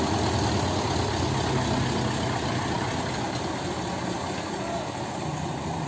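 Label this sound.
truck engine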